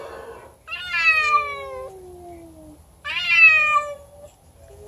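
Domestic cats yowling at each other in a standoff: a drawn-out call that falls in pitch about a second in, overlapped by a lower falling moan, then another falling yowl about three seconds in.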